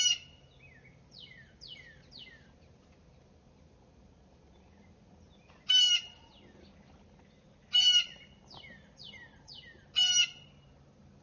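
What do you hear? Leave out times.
Blue jay giving loud, harsh jay calls.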